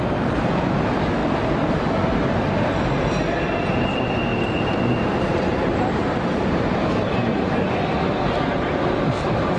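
Steady loud background noise with indistinct voices mixed in, typical of a busy airport kerb with traffic and people about.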